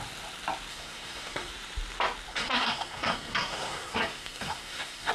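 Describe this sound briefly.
Ground bison sizzling in a skillet of chili vegetables as it is tipped in from a bowl and stirred with a metal spoon.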